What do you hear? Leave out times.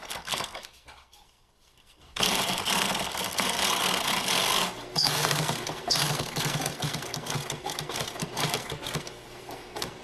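Industrial sewing machine stitching a knee pad's fabric cover.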